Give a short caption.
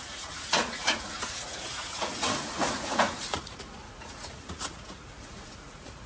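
Fire in the burning wreckage of a brick house crackling and hissing, with irregular sharp cracks and snaps.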